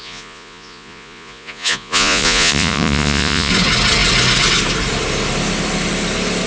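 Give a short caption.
Lada 1.8-litre VAZ-21179 sixteen-valve four-cylinder engine starting: a few faint clicks.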